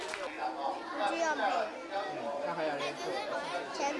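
Chatter of many children's voices talking over one another, heard with a large-room sound.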